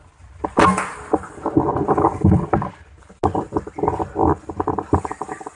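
Scoped air rifle fired once, a sharp crack about half a second in, followed by an irregular run of clicks and rustling.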